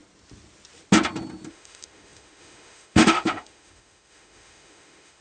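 Potatoes dropped by the handful into a galvanized metal bucket, three times about two seconds apart, each a short clatter of tubers hitting the metal and each other.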